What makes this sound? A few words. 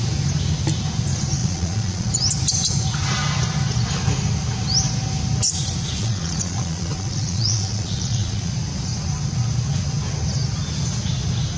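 bird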